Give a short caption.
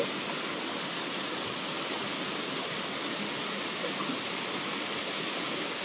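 Mountain stream water running steadily over rocks and through a shallow riffle, an even rushing hiss.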